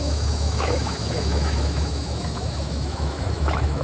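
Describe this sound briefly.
Canoe gliding through calm water, with scattered paddle splashes and knocks against the hull.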